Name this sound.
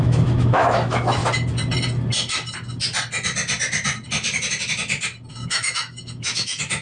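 pry bar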